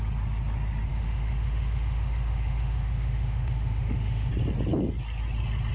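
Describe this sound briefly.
1976 GMC K10's 350 cubic-inch small-block V8 idling steadily.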